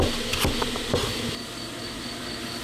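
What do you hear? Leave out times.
Kitchen knife cutting potatoes into strips on a chopping board: about ten sharp knife strikes against the board, irregularly spaced.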